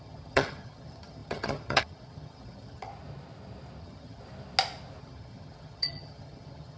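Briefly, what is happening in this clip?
Scattered clinks and knocks of kitchenware as potato starch is spooned into a small glass bowl and a glass measuring jug is handled.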